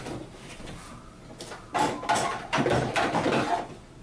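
Hard plastic parts of a VTech Sit-to-Stand Learning Walker rattling and scraping against a cardboard box as a leg piece is dug out and lifted. The clatter is loudest from about two to four seconds in.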